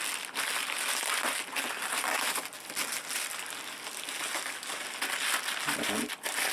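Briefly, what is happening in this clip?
Bubble wrap crinkling and rustling as it is handled and unrolled from around coin tubes.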